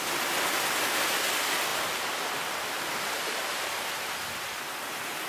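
Steady rushing noise, strongest about half a second in, then slowly easing.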